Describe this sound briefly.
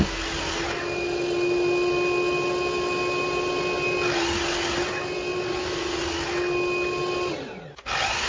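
Sliding miter saw running in two long stretches.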